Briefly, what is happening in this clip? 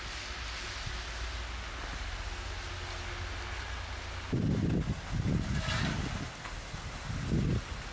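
Wind buffeting the microphone over a steady low outdoor rumble, in two spells of strong gusts.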